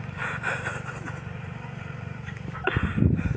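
Tractor engine running with a steady low rumble. In the last second, loud, uneven low thumps take over.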